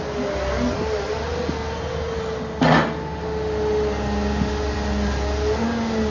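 Caterpillar M322D wheeled excavator running, its diesel engine humming under a steady hydraulic whine as the boom and bucket are worked. A single sharp clunk sounds about two and a half seconds in.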